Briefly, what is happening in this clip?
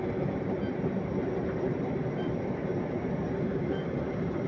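Steady engine drone and road noise inside the cab of a mobile crane travelling at highway speed, about 80 to 100 km/h, with a low hum held throughout.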